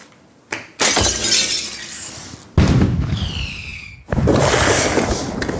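Glass shattering and crashing in three loud bursts, about one, three and four and a half seconds in, each trailing off. A falling ringing tone sounds between the second and third crash. It is a crash effect standing in for the tossed-away booklet smashing something.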